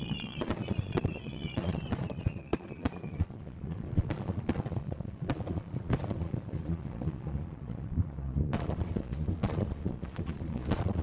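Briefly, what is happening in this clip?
Aerial fireworks shells bursting in rapid succession: a dense run of sharp bangs.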